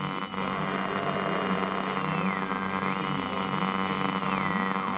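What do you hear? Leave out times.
A droning intro soundtrack: a steady hum of many held tones, over which a high wailing tone slides up and down between two pitches several times.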